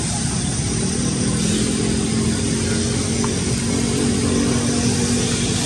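Steady outdoor background rumble and hiss with a faint low engine drone from a distant engine, growing a little stronger partway through.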